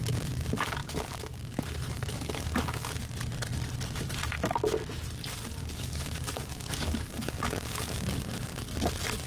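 A wet, gritty sand-and-charcoal chunk being crushed and crumbled by hand: scattered crunches and wet splats as clumps drop into a basin of watery slurry, the loudest about a half, two and a half and four and a half seconds in.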